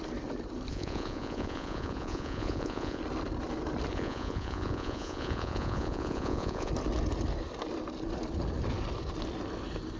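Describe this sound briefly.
Orbea Alma hardtail mountain bike riding over a rough, rocky trail: steady tire noise and rattling of the bike.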